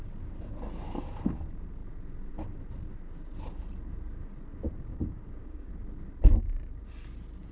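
Car engine idling, heard from inside the cabin as a steady low rumble, with a few small knocks and one heavy thump about six seconds in.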